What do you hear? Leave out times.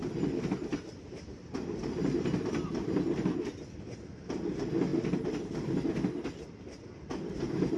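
Diesel-hauled passenger train.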